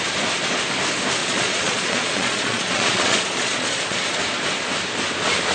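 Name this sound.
freight train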